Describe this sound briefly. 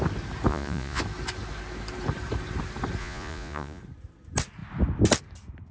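Wind and water noise in an open boat, with scattered knocks.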